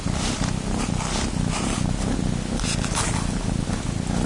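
A tabby-and-white cat purring steadily right at the microphone. There are a few soft rustles and two sharp clicks about three seconds in.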